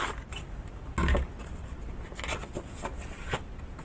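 Hands handling paper and cardstock on a cutting mat: light rustles and ticks, with one sharp knock about a second in as the scissors are set down on the mat.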